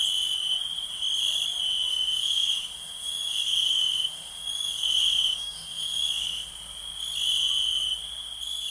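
Night chorus of crickets chirping, a high steady chirring that swells and eases about once a second.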